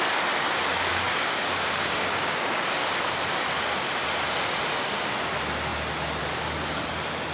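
River water rushing steadily over a small rocky cascade into a pool: an even, unbroken water noise.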